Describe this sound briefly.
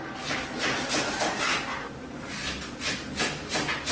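Hands preparing food at a kitchen counter for oatmeal.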